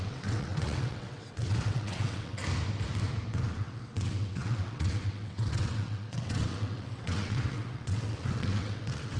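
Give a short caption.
Basketballs bouncing on a gym's hardwood floor, many overlapping thumps echoing in the hall.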